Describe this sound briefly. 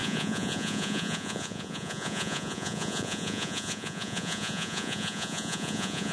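Indian Railways passenger coach running at speed, heard from its open doorway: a steady rumble and fast clatter of the wheels and bogies on the track, with wind rushing past.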